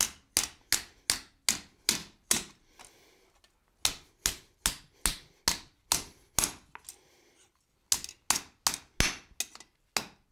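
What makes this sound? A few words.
hammer and chisel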